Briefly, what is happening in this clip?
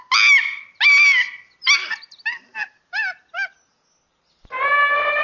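Animal calls: a run of about a dozen short, high yelping calls, each rising and falling in pitch.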